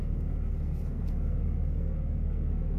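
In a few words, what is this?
diesel truck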